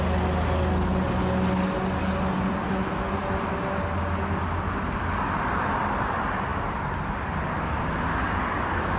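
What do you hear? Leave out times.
Street traffic on wet pavement: a continuous hiss of tyres.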